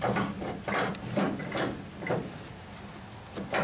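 A flatbed trailer's side-rail strap winch is turned by hand to roll up a yellow cargo strap. There are irregular clicks and knocks from the winch and the strap against it, with a louder knock near the end.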